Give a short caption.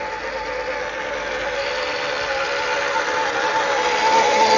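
Toyota Hilux driving through a puddle toward the listener.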